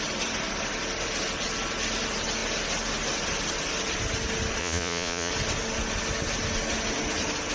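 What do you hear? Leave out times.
Horizontal hydraulic cardboard baler and its feed conveyor running.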